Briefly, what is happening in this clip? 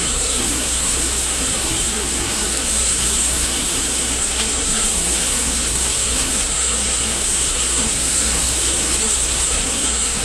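Steady hum of running machinery: a constant low drone with a hiss above it, broken only by a few faint ticks.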